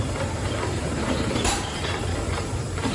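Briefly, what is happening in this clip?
Stationary horizontal steam engines running.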